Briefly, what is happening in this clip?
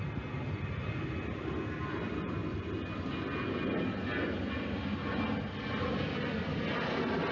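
An airliner flying past near the airport.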